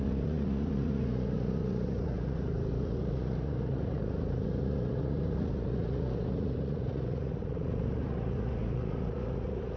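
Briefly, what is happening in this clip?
Craftsman riding mower, built up as a mud mower, with its engine running under load as it drives over rutted dirt; the engine note rises and falls slightly with throttle and load.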